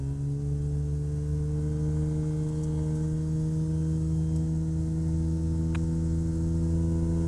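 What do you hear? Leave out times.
Rotax 582 two-stroke engine of a Chinook Plus 2 ultralight throttling up.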